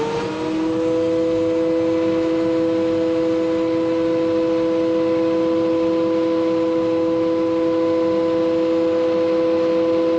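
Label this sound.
power tool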